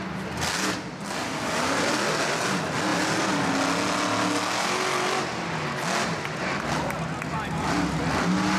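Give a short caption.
Monster truck engines revving loudly and continuously across the arena, their pitch rising and falling as the trucks accelerate and back off.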